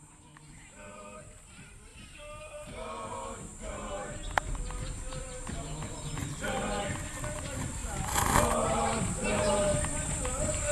Tusimpe All Souls, Binga, Zimbabwe - soldiers passing...
…soldiers passing by Tusimpe Mission in early morning…